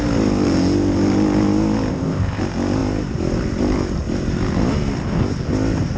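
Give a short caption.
Motocross bike engine heard from the rider's helmet camera, revving up and down through the gears with its pitch rising and falling again and again, over a constant rush of noise and other dirt bikes.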